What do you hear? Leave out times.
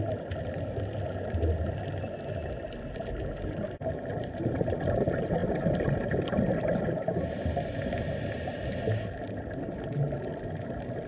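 Muffled underwater noise through a dive camera's housing: a steady low rush with a faint hum.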